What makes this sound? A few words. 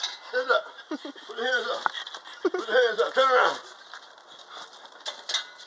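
voice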